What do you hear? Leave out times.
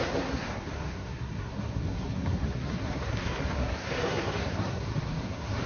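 Small sea waves washing in over rocks and splashing among them at the shoreline.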